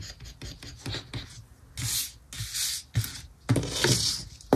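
Paper and sticker sheets being handled on a planner page: several short, irregular rubbing and rustling strokes with a few light taps.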